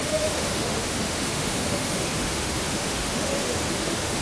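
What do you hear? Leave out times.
Steady hiss of a body camera's microphone recording a quiet night, with a faint drawn-out tone wavering in pitch through most of it and a few faint ticks.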